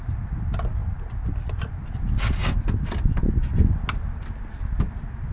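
Screwdriver backing out the screws that hold a lawn mower's carburetor to the top of its fuel tank: scattered small metal clicks and a brief scrape about two and a half seconds in, over a steady low rumble of wind on the microphone.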